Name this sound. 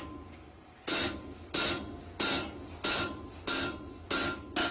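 forging hammer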